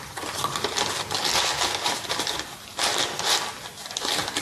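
Paper crinkling and rustling in irregular bursts as a sheet of margarine-wrapper paper is rolled and folded into a piping cone.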